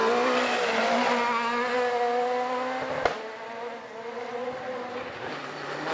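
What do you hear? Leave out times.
Rally cars at full throttle on a gravel stage, engines revving up hard and dropping back at each gear change as several cars pass in turn.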